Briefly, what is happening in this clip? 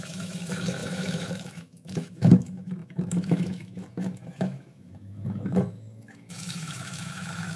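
Kitchen tap running into a steel bowl of raw green mangoes in a stainless steel sink.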